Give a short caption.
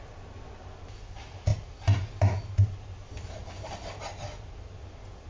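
A curved knife cutting fish flesh into chunks on a wooden chopping board: soft scraping of the blade.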